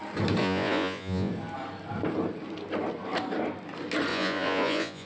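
Spoon stirring and scraping thick halwa around a metal pot, with uneven scraping and a few sharp knocks of the spoon against the pot.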